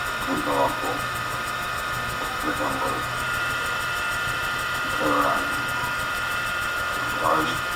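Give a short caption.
Steady electrical mains hum and buzz from the recording.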